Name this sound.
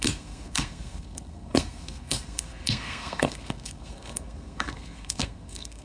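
slime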